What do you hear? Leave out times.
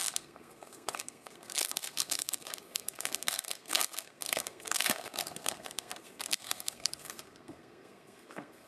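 Plastic wrappers of 2020 Donruss football card packs crinkling and tearing as the packs are handled and opened, in irregular rustling spells with a couple of brief lulls.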